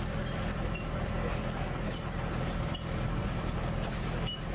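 A vehicle engine running steadily as it hauls an open safari tour wagon, heard from aboard the wagon as a continuous low hum.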